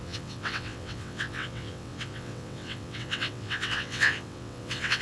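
Light, irregular clicks and taps of fingers handling a small plastic toy train tender as it is turned over.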